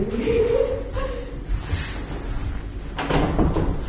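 A person's voice making a drawn-out, wavering cooing hoot at the start. About three seconds in comes a short, noisy burst.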